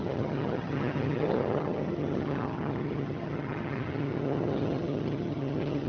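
Propeller-driven piston engine running steadily, a continuous droning hum with a slight waver in pitch.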